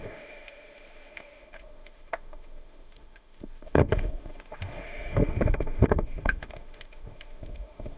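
Underwater sound in shallow, wave-tossed sea water: the swell surges in low, heavy rushes from about three and a half seconds in, with many sharp clicks and knocks throughout and a faint steady whine that comes and goes twice.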